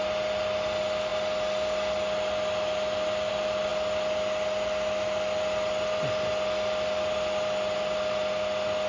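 Small handheld torch running steadily while heating heat-shrink tubing over a crimped network cable plug: an even hiss with a steady whistling tone in it.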